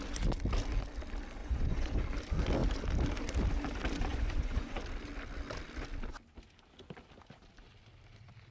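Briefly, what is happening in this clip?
Mountain bike riding down rough rocky singletrack: the tyres roll and bump over rock, and the bike rattles and clatters.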